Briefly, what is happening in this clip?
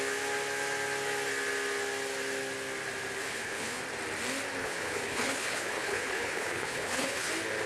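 Miniature air-cooled 87 cc V12 model engine running on methanol with 15% nitromethane, being revved.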